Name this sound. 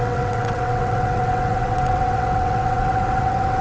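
computer mouse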